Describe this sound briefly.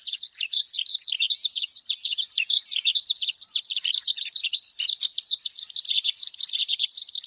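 Male Eurasian skylark singing in flight: a continuous, rapid stream of high warbling and trilling notes that runs on without a pause.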